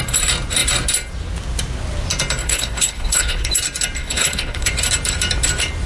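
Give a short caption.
Hand ratchet clicking in short runs, with light clinks of metal tools, as the brake-pad retaining pins are tightened into a Spoon Sports four-piston brake caliper. A low steady rumble runs underneath.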